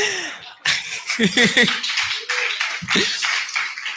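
An audience laughing, with some clapping mixed in, and a man's laugh at the start.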